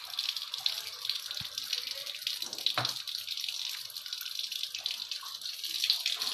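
Water streaming from a water purifier's thin plastic output tube and splashing onto the floor as the activated carbon filter is flushed: a steady running-water hiss. A short knock sounds about two and a half seconds in.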